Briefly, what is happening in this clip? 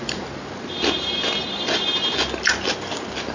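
Someone eating close to the microphone, chewing and crunching food, with scattered light clicks of chopsticks against bowls and a plate.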